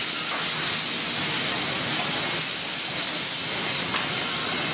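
Sawmill machinery of a Chip-N-Saw line running, a steady loud hissing noise over a low rumble.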